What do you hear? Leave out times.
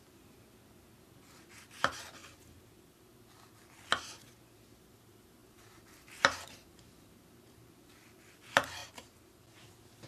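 Kitchen knife slicing through whole figs, skin on, and knocking on a wooden cutting board with each cut.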